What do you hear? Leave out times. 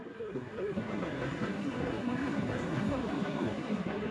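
A steam-hauled passenger train comes up and passes close by, its wheels clattering in a steady rhythm over the rail joints.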